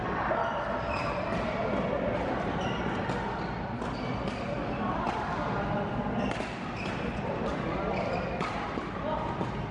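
Badminton doubles rally: sharp cracks of rackets hitting the shuttlecock about once a second, with short high squeaks of court shoes on the mat. Voices murmur in the background throughout.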